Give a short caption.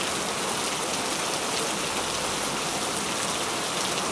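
Steady rain falling, an even hiss with faint scattered drop taps.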